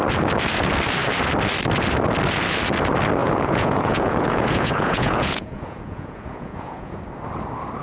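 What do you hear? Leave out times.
Wind buffeting the microphone of a camera on a bicycle riding fast down a mountain highway, heard as a loud, steady rushing noise.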